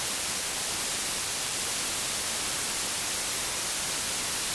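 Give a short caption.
Loud, steady hiss of static that masks everything else.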